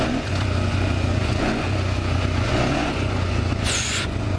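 Honda 400EX quad's single-cylinder four-stroke engine running as it is ridden on a trail. Its note drops away briefly a few times as the throttle eases, and there is a short hiss about four seconds in.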